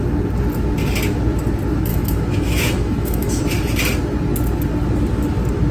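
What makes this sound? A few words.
surgical instruments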